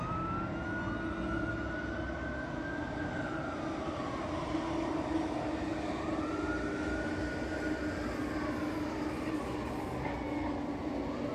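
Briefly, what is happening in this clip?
Fire engine sirens wailing, several overlapping tones slowly rising and falling over a steady low drone.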